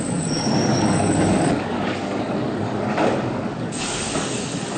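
Vintage streetcar rolling past on street rails, with a thin high whine over the first couple of seconds. A loud hiss comes in about four seconds in.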